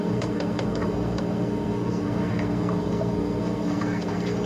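A few faint, light clicks from plastic measuring pitchers being handled as lye solution is poured into hot oils, over a steady background hum.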